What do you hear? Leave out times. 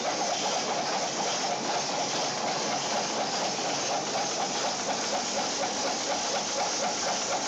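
Thread rolling machine running steadily, with a fast, continuous metallic clatter as screw blanks are rolled and dropped into the collecting pan.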